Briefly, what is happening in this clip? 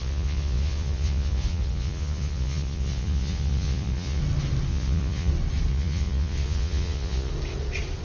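Egg fried rice sizzling in a large steel wok as it is stirred and turned with a metal utensil.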